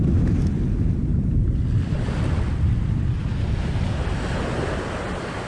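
Volcanic eruption: a deep, steady rumbling noise that starts abruptly just after a brief burst and slowly dies down.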